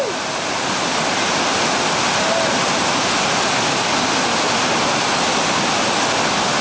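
Heavy whitewater of the Tallulah River's Oceana rapid, a steady loud rush. A short high call rises and falls over it at the start, with a fainter one about two and a half seconds in.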